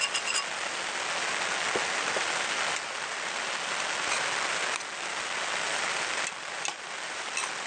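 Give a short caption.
Sliced beef and onions sizzling steadily in a frying pan as they are stir-fried, with scattered clicks and scrapes of metal tongs against the pan.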